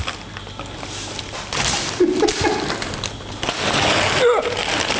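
Plastic bag of ice cubes being bashed with a kitchen knife to break the cubes up: several hard knocks with cracking and crunching ice.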